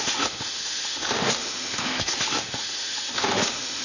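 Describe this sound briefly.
Automatic pre-insulated tubular terminal crimping machine cycling over and over as wires are fed in one at a time.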